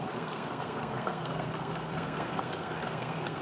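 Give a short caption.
HO-scale Fleischmann class 41 model steam locomotive running with a train of four-axle tank wagons on model track: a steady whir of the motor and running gear, with small scattered clicks as the wheels roll over the rails and joints.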